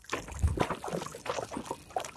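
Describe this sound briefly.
Water pouring from a large plastic water can and splashing onto dry packed dirt in uneven gushes.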